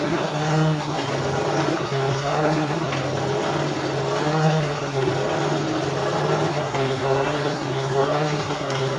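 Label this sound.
forge blower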